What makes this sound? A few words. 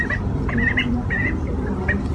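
ducklings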